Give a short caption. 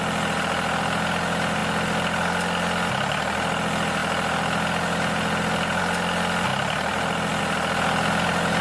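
Tractor engine idling steadily.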